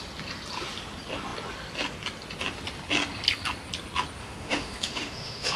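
Close mouth sounds of people eating chicken biryani with their fingers: irregular wet chewing and lip smacks, several a second. A thin high steady tone comes in near the end.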